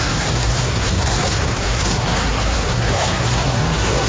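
Outdoor background: faint, indistinct voices over a steady low rumble, with scattered light rustling.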